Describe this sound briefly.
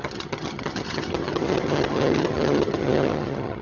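Fireworks display.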